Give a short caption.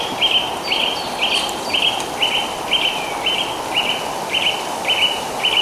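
Forest ambience.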